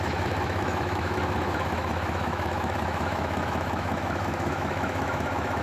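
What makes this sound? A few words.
diesel locomotive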